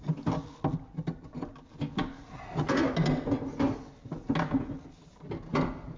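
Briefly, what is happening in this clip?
Heavy Edison A-250 phonograph motor being worked into place inside its wooden cabinet.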